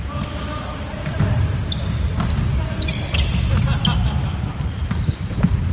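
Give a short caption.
A basketball being dribbled and bouncing on a wooden gym floor, with repeated thuds from the ball and players' feet throughout. Short high sneaker squeaks come often, and there are a couple of sharp knocks.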